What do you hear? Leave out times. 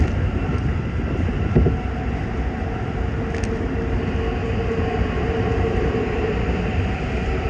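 Toei 5500 series electric train running at speed, heard from inside the car: steady running noise with a few knocks, and rain crackling against the carriage.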